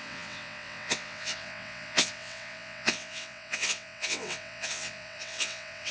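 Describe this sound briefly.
Handheld metal-detector pinpointer beeping in fast bursts as it is pushed into the dug soil, signalling a metal target, with clicks and scrapes of a digging tool in dirt and stones. A faint steady tone runs underneath.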